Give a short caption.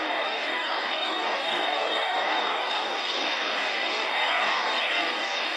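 The jet engines of an Airbus A320-232, IAE V2500 turbofans, running while the airliner taxis. A steady rush with a thin high whine over it, growing slowly louder.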